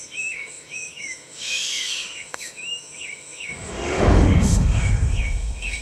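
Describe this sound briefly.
Night insects chirping steadily, a continuous run of repeated high chirps.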